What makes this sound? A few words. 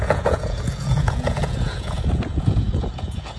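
footsteps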